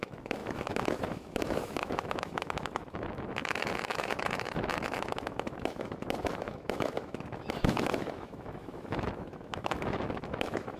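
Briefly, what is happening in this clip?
Fireworks display: aerial shells and low rapid-fire barrages going off in quick, overlapping bangs without pause.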